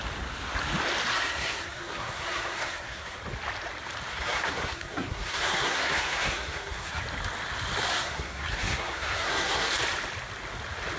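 Sea water rushing and splashing along a small sailboat's hull as it moves through a chop, swelling in surges every two to three seconds, with wind buffeting the microphone.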